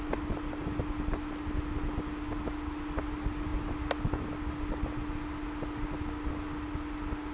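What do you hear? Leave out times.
Steady mechanical background hum: one constant tone over a low rumble, with scattered light clicks.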